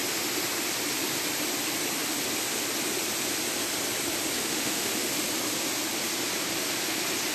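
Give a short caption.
Waterfall pouring and splashing over rock: a steady, even rush of falling water.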